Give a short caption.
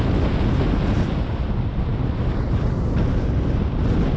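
Wind buffeting the microphone of a camera on a moving car, over steady road and traffic noise.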